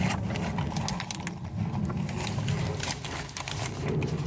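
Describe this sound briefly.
A person chewing a mouthful of crispy fried-chicken sandwich close to the microphone, with many irregular crunchy clicks from the breading over a low mouth rumble.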